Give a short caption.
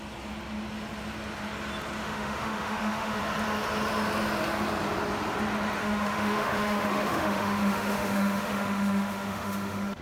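Loaded lorries driving past on a highway.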